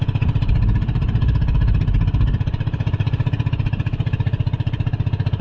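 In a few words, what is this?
boat engine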